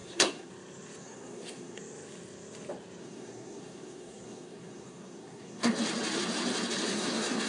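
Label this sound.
car engine starter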